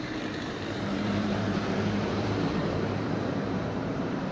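A motor vehicle's engine running steadily with a low hum, a little louder from about a second in, over a wash of noise.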